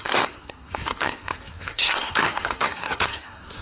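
Footsteps of sneakers fitted with studded rubber ice cleats on glazed ice and crusty snow, several irregular crunches as the studs bite in and break the icy surface.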